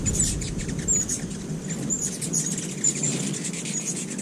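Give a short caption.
Many ruby-throated hummingbirds calling: short, high chips and squeaky twitters scattered throughout, over the low whir of their wings as they hover and chase around the feeders.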